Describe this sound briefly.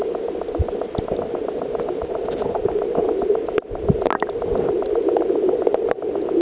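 Muffled water sloshing and bubbling around a camera held just under the surface.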